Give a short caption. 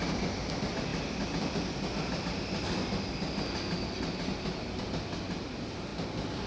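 An electric train runs on the tracks beside the platform.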